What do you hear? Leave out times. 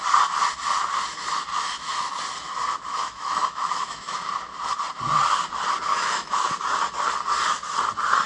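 Repeated rubbing and scraping strokes of a rag wiping oil off a milling machine's cast-iron table.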